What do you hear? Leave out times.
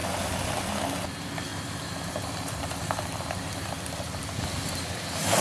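The 5.9-litre V8 gas engine of a 2001 Dodge Ram 1500 pickup running and revving as the truck turns on loose gravel, with gravel crunching under the tyres.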